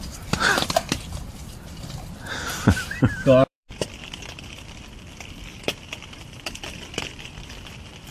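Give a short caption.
Rustling and handling noise with a few sharp knocks.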